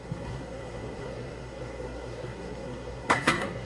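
A steady hiss, then about three and a half seconds in a small stainless steel pot clatters down onto the metal grate of a lit gas stove burner.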